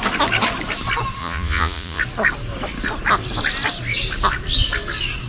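A small flock of domestic ducks quacking repeatedly, many short calls in quick succession while they swim in shallow floodwater.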